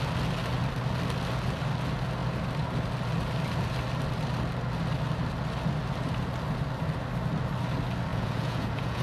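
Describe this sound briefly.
Rain falling on a car, heard from inside the cabin over the steady low hum of the vehicle.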